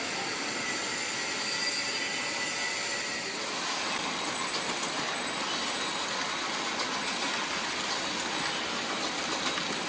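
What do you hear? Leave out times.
Microwave popcorn packing machine running steadily: a dense mechanical clatter from its bag-forming and sealing mechanism.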